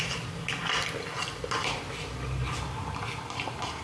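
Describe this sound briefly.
A person eating instant noodles.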